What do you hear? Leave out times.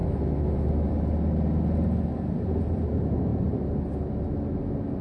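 Car engine and road noise heard from inside the cabin while driving. The engine note climbs and drops several times as the car accelerates and changes gear.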